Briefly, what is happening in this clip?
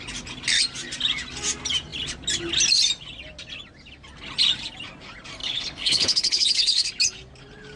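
Rosy-faced lovebirds chirping in quick, shrill bursts, several birds calling over one another.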